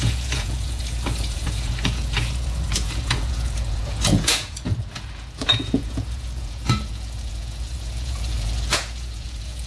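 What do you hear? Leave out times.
Tissue paper and a paper gift bag rustling and crinkling as they are handled and packed.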